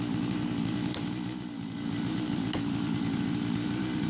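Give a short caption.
Stihl MS 660 two-stroke chainsaw idling steadily.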